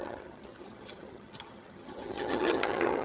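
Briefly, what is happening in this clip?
Small block plane shaving the tapered end of a thin wood strip.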